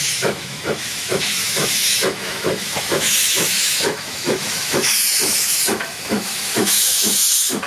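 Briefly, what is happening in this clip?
Double-headed narrow-gauge steam train led by an AC16 locomotive working hard.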